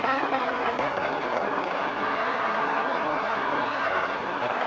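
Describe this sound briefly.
Flyzone Switch RC plane in flight, heard from its onboard camera: the electric motor and propeller give a steady low hum that dips and rises slightly with the throttle, under a loud rush of air and propeller noise.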